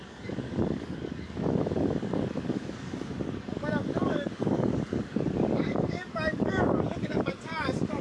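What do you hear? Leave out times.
Semi truck's diesel engine running steadily while the trailer's tandem axle is being slid.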